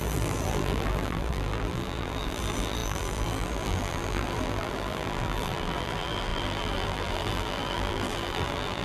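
Inside a moving R160B subway car: the car's steady running rumble on the track, with faint high-pitched wheel squeal coming and going and a few sharp clicks.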